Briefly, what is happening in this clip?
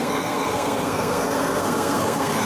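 Air-pressurised diesel stove burner running, with fuel pushed from an air-pressure tank and no blower fan: a steady rushing hiss that holds an even level throughout.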